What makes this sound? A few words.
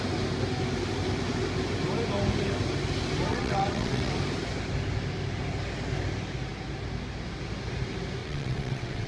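jet airliner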